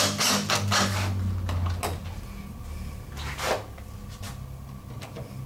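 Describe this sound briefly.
Cordless drill/driver screwing a threaded insert nut down into a hole drilled in MDF, heard faintly.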